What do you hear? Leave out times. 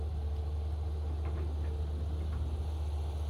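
Caterpillar 320GC excavator's diesel engine running steadily under load while it digs soil and loads a dump truck.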